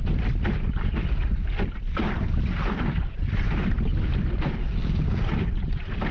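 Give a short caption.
Heavy wind noise on the microphone, a steady low rumble, with water rushing and splashing against the hull of a small sailing dinghy under way.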